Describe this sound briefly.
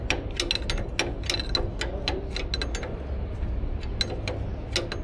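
Hand tools working on metal engine fuel fittings: irregular sharp metallic clicks and clinks, some in quick clusters, over a steady low hum.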